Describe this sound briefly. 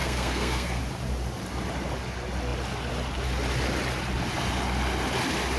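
Small waves washing up on a sandy beach.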